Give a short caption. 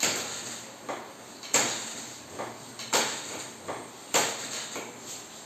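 Hands pressing and rubbing on a person's back through clothing during a manual back treatment.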